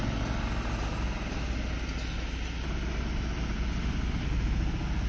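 Small Mahindra Jeeto mini truck engine running steadily at low speed as the loaded truck is manoeuvred, a deep even rumble.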